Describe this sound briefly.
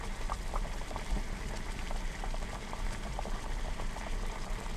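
Water boiling hard in a square metal pot on a portable gas stove.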